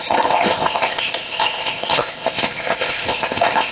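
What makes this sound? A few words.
chicken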